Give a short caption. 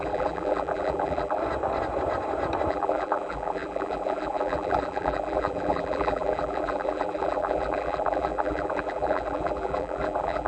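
Garden-scale model locomotive running along its track: a steady whir of its small motor and gears.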